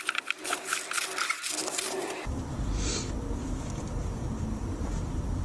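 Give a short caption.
Plastic wrap crinkling and tearing as it is pulled off a motorcycle mini fairing, with many small clicks and knocks as the fairing is handled. The sound changes abruptly several times where the video is cut.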